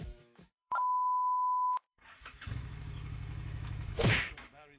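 A steady one-second beep tone, then a Honda Shadow motorcycle's V-twin engine running with a low, steady rumble. A loud knock sounds near the end.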